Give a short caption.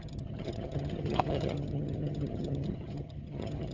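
Mountain bike being ridden over a dirt and leaf-litter trail.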